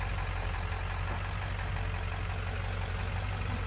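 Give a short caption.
Truck engine running steadily with a deep, even drone that does not rise or fall.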